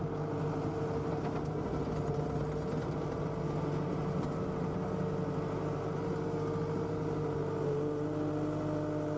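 Takeuchi tracked skid steer's diesel engine running steadily under load while its bucket pushes snow, with a steady whine on top that drops in pitch about seven and a half seconds in.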